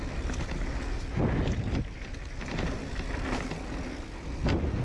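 Mountain bike rolling fast down a dirt trail: steady wind noise on the microphone over the tyres on the dirt, with two louder jolts, about one and a half seconds in and near the end.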